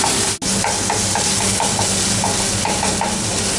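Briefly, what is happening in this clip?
Boiled spinach sizzling in a hot nonstick frying pan while a spatula stirs and spreads it, scraping and tapping on the pan surface many times over a steady frying hiss.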